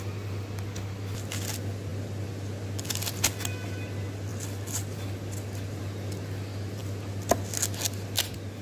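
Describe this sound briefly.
Knife cutting through watermelon flesh and rind, with occasional sharp knocks of the blade against the cutting board at uneven intervals, over a steady low hum.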